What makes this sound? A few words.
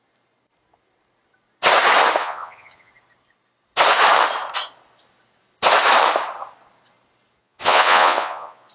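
pistol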